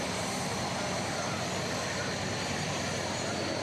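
Aircraft engine noise: a steady, loud, even drone from aircraft running on the apron.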